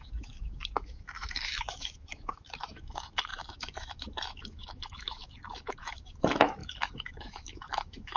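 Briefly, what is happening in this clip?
Close-miked eating sounds from someone eating braised beef marrow bones.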